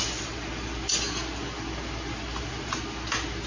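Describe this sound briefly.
A metal spoon knocking and scraping against a frying pan as a stew is stirred: irregular sharp clicks, often a few in quick succession, over a steady low hum.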